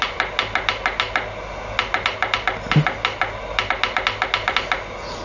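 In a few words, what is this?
clicking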